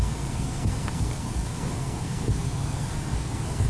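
A steady low hum with soft, irregular low thumps every half second or so, and nothing higher-pitched above it.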